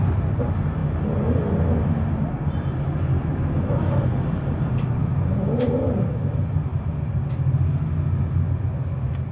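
Cats mating: a few short low cries about one and a half, three and a half and five and a half seconds in, over a steady low rumble.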